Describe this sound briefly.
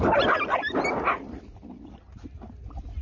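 Dogs and puppies eating from a plastic bucket, with irregular wet lapping, chewing and smacking.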